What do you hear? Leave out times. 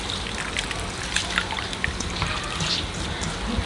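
Coconut milk trickling and dripping through a fine mesh sieve into a bowl.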